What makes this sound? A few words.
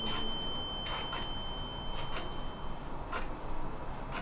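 siren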